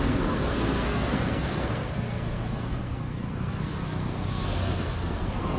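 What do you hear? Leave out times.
Road traffic going past: vehicles swell and fade several times over a steady low rumble.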